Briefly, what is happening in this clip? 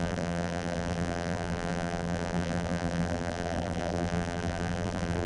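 Keihan Railway train running at speed, heard from inside the carriage: steady wheel-and-track rumble.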